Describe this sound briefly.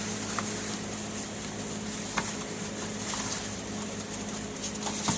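Bedlington terrier puppies' claws pattering, with a few light scattered clicks, over a steady low hum and hiss.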